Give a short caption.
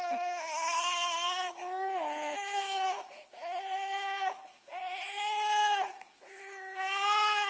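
Infant boy fussing and crying during tummy time.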